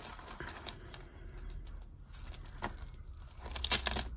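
Costume jewellery chains and beads clinking and rustling as they are untangled by hand, with scattered small clicks and a louder cluster of clicks near the end.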